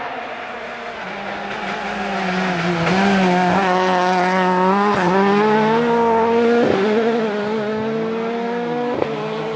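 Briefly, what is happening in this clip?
Ford Escort MK II rally car engine revving hard through the gears.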